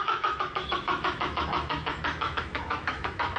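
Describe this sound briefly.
Two people laughing hard together.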